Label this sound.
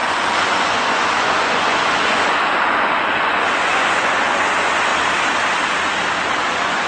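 diesel train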